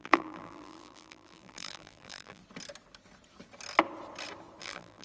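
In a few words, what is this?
ratchet wrench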